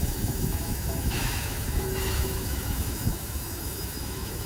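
NSWGR AD60 class Beyer-Garratt steam locomotive 6029 hissing steam from around its cylinders over a steady low rumble. The hiss swells louder about a second in for about a second.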